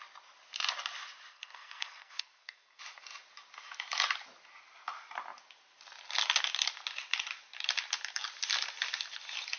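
Cardboard box handled and opened, then a thin clear plastic bag crinkling and rustling in irregular bursts as a folding knife is unwrapped from it, the crinkling loudest in the second half.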